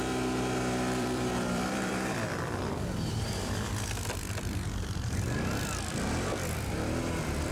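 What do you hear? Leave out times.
ATV engines revving hard through deep, soft snow, the pitch climbing and falling in several long surges as the quads work to keep moving.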